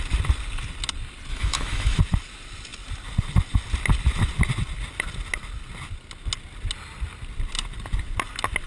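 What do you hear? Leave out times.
Santa Cruz Nomad mk2 full-suspension mountain bike descending a rough, rocky dirt trail, heard from a chest-mounted camera: a dense, irregular run of knocks and rattles as the bike hits rocks and bumps, over a steady low rumble.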